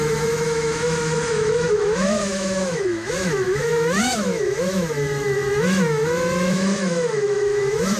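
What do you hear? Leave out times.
Motors and propellers of a 5-inch FPV quadcopter (iFlight Nazgul5) whining, the pitch rising and falling with the throttle.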